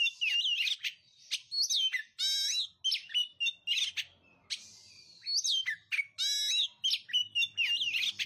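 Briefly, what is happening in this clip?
Oriental magpie-robin singing loudly: a long run of rapid, varied high whistled phrases in short bursts, with brief pauses between them.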